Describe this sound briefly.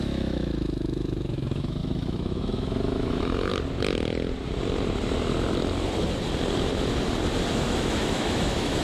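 KTM Duke motorcycle with an Akrapovic exhaust under way.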